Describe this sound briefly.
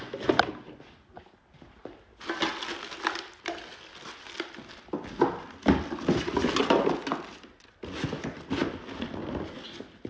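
Irregular thuds, knocks and clattering of junk and trash being handled and dropped during a house clean-out, with stretches of scraping and rustling in between.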